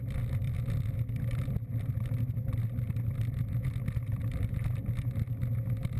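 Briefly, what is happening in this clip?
Vehicle engine running at a steady speed, a loud, unchanging low drone with a steady haze of road or wind noise above it.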